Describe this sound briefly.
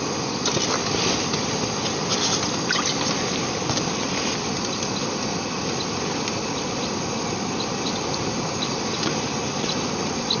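Steady hiss with a few scattered small clicks and taps.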